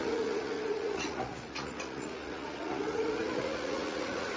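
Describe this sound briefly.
Doosan DX225 crawler excavator's diesel engine and hydraulics running as the boom and bucket are worked.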